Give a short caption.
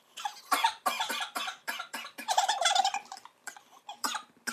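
Two women coughing and laughing, choking on chili-hot noodles.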